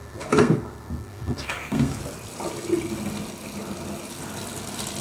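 Kitchen mixer tap running into a stainless-steel sink to fill the drain's water trap. Two brief knocks come about half a second and one and a half seconds in, then the water runs in a steady stream that slowly grows louder.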